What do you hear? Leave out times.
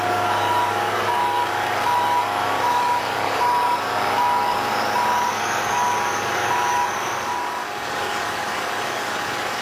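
Rough-terrain crane's diesel engine running steadily, with a high hydraulic whine as the boom is worked.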